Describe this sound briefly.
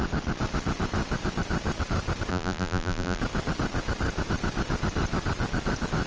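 Steady static and hiss from an open audio feed with no one talking, with a thin high whine running through it.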